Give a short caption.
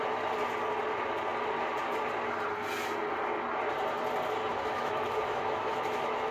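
RIDGID K-60 sectional sewer machine running steadily, its electric motor spinning 7/8-inch cable down a clogged areaway drain, with occasional sharp clicks.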